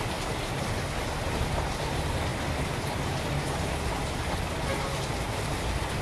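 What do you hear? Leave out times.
Steady rain falling on garden trees and foliage, an even hiss with a few single louder drops now and then.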